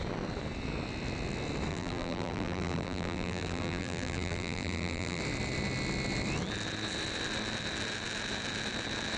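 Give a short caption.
Electric motor and propeller of a HobbyZone Super Cub RC airplane whining, heard from a camera on the plane with wind rushing past.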